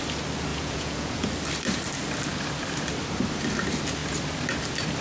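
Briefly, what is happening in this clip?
Clear slime being kneaded and pressed by hand, with glitter, sequins and crushed eyeshadow mixed in.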